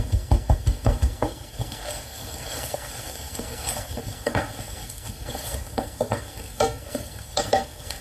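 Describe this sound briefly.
Cooking in a pot: a spoon stirring and clinking against the pan.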